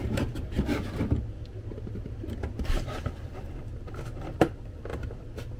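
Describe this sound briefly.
Corrugated cardboard pieces being folded and handled by hand: irregular rustling and rubbing with scattered short crackles and taps.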